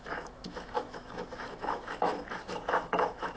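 Stone pestle pounding and grinding onion and garlic in a stone molcajete: a run of irregular knocks and scrapes of stone on stone, getting louder about halfway through.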